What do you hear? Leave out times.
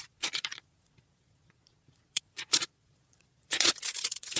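Clear plastic bags of Lego pieces crinkling and being torn open by hand, in long rustling spells with short pauses between them.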